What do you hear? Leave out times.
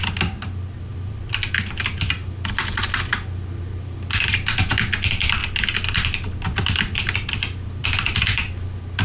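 Typing on a computer keyboard.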